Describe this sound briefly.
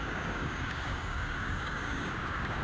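Wind buffeting the microphone and road noise from a Dualtron electric scooter riding fast on asphalt, a steady rushing rumble with gusts.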